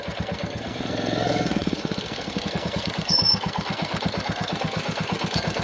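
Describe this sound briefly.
A sharp click.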